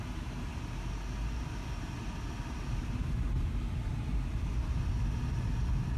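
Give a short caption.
Steady low rumble of engine and road noise heard inside a vehicle's cabin while it drives.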